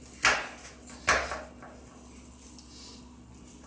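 Two knocks of a round aluminium baking tray against a wooden table, nearly a second apart, each ringing briefly, as buttered kadayıf is pressed down in it by hand.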